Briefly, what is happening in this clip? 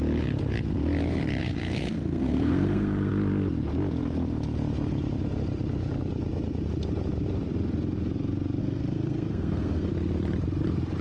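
Single-cylinder sport quad engine running on a trail ride, its revs rising and falling with the throttle. Now and then the machine rattles and clatters over rough ground.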